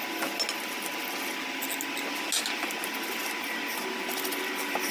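A few light clicks and knocks of a spatula against a stainless-steel saucepan while sugar is stirred into agar-agar water, the loudest a little before halfway, over a faint steady hiss.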